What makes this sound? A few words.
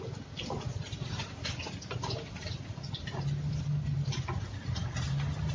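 stirring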